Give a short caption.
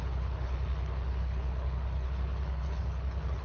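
Scania N94UD double-decker bus's rear-mounted engine running while the bus drives, heard from the back seats: a deep, steady drone.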